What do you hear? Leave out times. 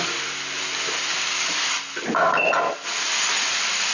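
Wooden spoon stirring and scraping diced vegetables as they sauté in a stainless steel pan.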